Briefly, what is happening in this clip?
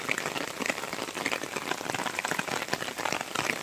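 Heavy rain falling steadily on wet paving, a dense even hiss of countless drops splashing on the ground.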